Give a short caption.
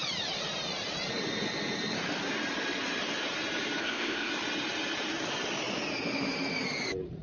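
Twin supercharged V8 engines of a speedboat running hard.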